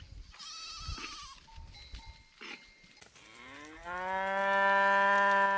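A cow mooing: one long, loud moo that rises in pitch and then holds steady, starting past the middle. Before it, about a second in, a goat gives a short wavering bleat.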